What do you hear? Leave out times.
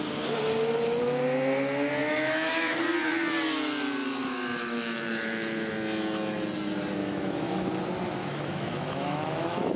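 Sport motorcycle engines racing on a circuit, their pitch climbing and falling again and again as the bikes accelerate out of corners, shift gear and pass by.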